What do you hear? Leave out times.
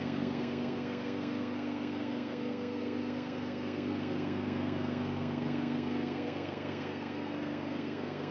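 Honda self-propelled walk-behind lawn mower's small engine running steadily while mowing, a continuous hum with small shifts in pitch and loudness as the mower moves about.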